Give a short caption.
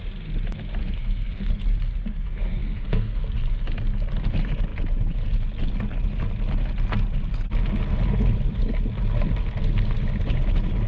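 Wind buffeting the microphone of a handlebar-mounted action camera as a bicycle rolls along a gravel trail, a steady low rumble. Tyres crunch over the gravel, with frequent small ticks and rattles from the bike.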